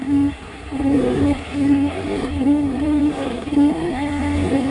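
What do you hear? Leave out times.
Dirt bike engine under hard riding, revving up in repeated surges of throttle and dropping back as the rider shifts and eases off, with short lulls off the throttle now and then. Heard from the rider's helmet, with a steady low rumble beneath.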